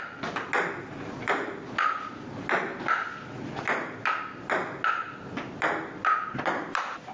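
Table tennis rally: the ball clicks back and forth off the paddles and the table, about two to three hits a second, with a short ring after many of the bounces.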